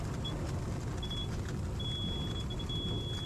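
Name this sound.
light aircraft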